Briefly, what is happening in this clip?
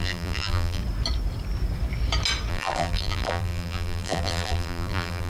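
Cutlery clinking and tapping on dinner plates: scattered light clicks.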